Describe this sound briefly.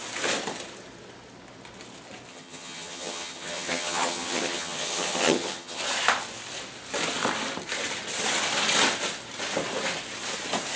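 Plastic wrapping crinkling and rustling as it is pulled off a speaker, in irregular handling bursts.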